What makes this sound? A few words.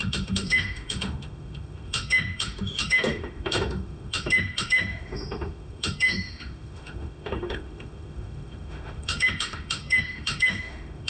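clicks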